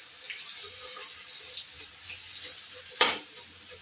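Boiled koliya (mahua fruit) pieces sizzling in hot oil in a metal kadhai, with small crackles. A metal spatula knocks sharply once against the pan about three seconds in.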